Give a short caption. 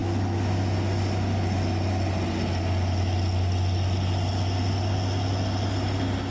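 Diesel engine of a loaded Hino 500 three-axle truck working hard up a steep climb, holding a steady low drone at constant revs.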